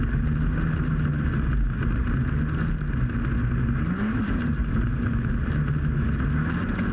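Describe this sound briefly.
Snowmobile engine running at speed.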